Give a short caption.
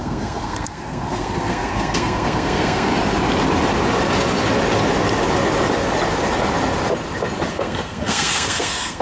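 Diesel-hauled passenger train approaching and passing close by.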